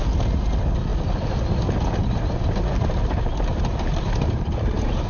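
Enduro dirt bike being ridden along a bumpy trail, its engine running under wind buffeting on a helmet-mounted camera's microphone, with short knocks and rattles from the bike over the rough ground.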